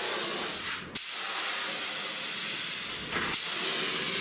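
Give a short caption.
Gravity-feed paint spray gun hissing with compressed air as it lays on a coat of acrylic primer filler.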